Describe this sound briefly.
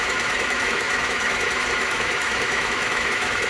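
Electric stand mixer running at raised speed, its wire whisk beating egg whites in a stainless steel bowl: a steady motor whir with a high whine. The whites are foaming up on their way to stiff meringue peaks.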